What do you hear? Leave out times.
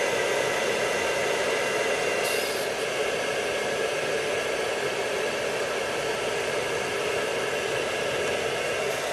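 Blow dryer running steadily, a continuous rush of air drying a wet dog's coat.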